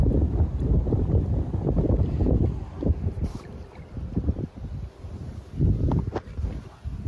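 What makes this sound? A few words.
wind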